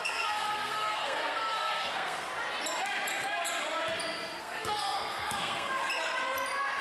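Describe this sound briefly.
A basketball being dribbled on a hardwood gym floor, with voices from the players and spectators echoing around the hall.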